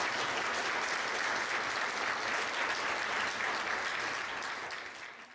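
Audience applauding, the clapping fading out near the end.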